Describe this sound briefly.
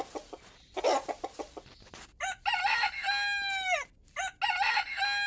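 Chickens clucking in two fast runs.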